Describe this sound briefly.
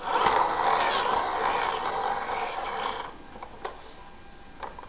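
Plastic toy vehicles being handled in a cardboard box.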